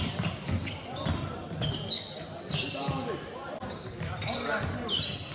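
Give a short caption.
Basketball game in a large sports hall: a ball bouncing on the hall floor with many short knocks, amid players' and spectators' shouts.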